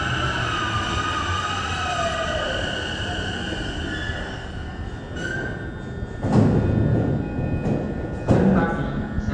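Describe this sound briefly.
A JR East E233-2000 series electric train pulls into an underground station. Its rumble builds and its motor whine falls in pitch as it brakes, with a brake and wheel squeal.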